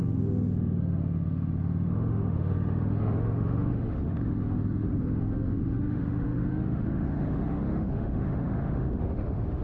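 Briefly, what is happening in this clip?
Harley-Davidson Street Rod 750's V-twin running through a Vance & Hines aftermarket exhaust while riding, heard from the rider's seat.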